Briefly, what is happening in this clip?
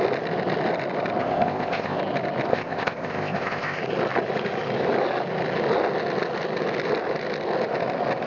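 Skateboard wheels rolling continuously over rough asphalt, a steady gritty rumble, with a few sharp clacks of boards scattered through.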